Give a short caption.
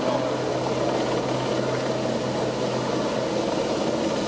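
Royal Navy Westland Sea King helicopter hovering close by, its rotors and twin turboshaft engines running steadily: a loud, even noise with a constant low hum underneath.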